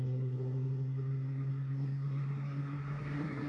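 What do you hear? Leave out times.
Road traffic passing close by.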